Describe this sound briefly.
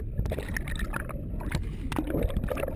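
Water sloshing and splashing in irregular bursts over a steady low rumble.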